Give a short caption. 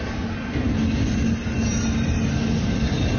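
Double-stack intermodal container train rolling past at speed, the cars' steel wheels giving a steady, loud rumble on the rails.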